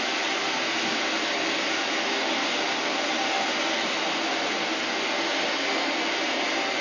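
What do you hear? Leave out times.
Steady, unbroken rushing hiss from a film clip's soundtrack played over a lecture hall's loudspeakers.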